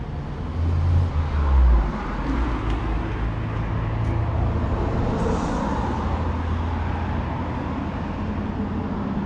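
A motor vehicle's engine running close by over steady outdoor noise, louder for a moment between about a half and two seconds in.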